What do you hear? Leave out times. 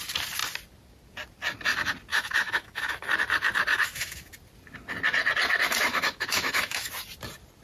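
Paper being handled by hand in irregular strokes, with rubbing and scratching sounds.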